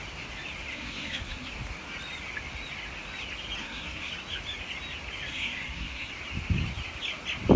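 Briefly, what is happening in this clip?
A large flock of young broiler chicks peeping: a dense, continuous chorus of short, high chirps.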